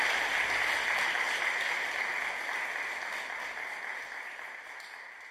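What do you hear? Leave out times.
Audience applauding.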